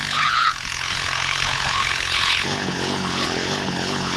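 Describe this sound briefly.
Four-wheeler (ATV) engine running steadily as it tows a sled through snow.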